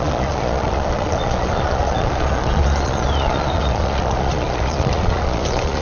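Soft hoofbeats of a ridden horse trotting on grass, over a steady low rumble of wind on the microphone. A few bird chirps come about two and a half seconds in.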